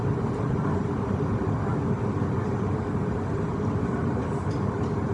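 Steady low rumble with a faint even hum.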